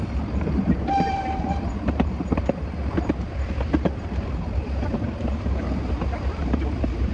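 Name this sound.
train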